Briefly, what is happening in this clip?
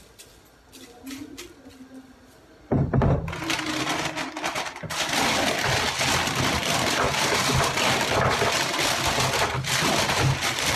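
A thin plastic bag rustling and crinkling as it is handled and filled with broccoli florets. It comes in two long stretches, each starting with a sharp knock, with a quieter pause between them.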